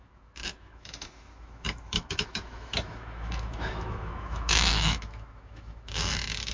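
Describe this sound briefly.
Nylon cable tie being worked into place and pulled tight around a rubber timing belt on a 3D printer's carriage: scattered small clicks and handling sounds.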